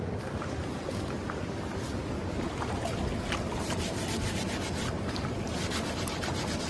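A handful of grass scrubbing a ridged iron grill plate in shallow river water, in quick rubbing strokes that come thicker from about halfway, over the steady rush of the stream.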